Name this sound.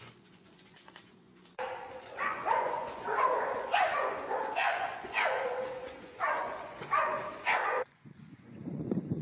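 dog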